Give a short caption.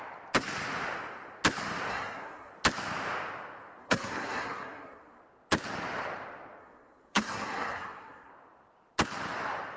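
Sig PM400 AR-15 pistol fired semi-automatically.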